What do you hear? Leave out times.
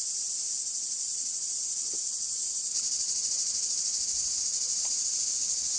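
Steady high-pitched chorus of insects buzzing without a break, with a few faint knocks and taps from handling in the foreground.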